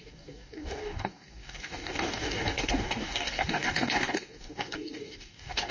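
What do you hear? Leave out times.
Domestic fighting pigeons cooing softly in a loft.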